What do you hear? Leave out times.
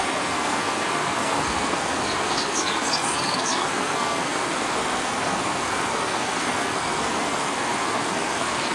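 Steady rush of high river water pouring over a concrete weir.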